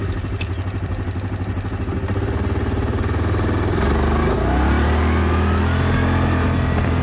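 Yamaha ATV engine running as the quad pulls away, its note rising as it picks up speed about halfway through, then holding steady.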